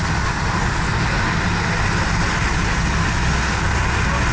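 Steady rushing noise at the stove, under a wok of water blanching sliced mushrooms, green beans and carrots.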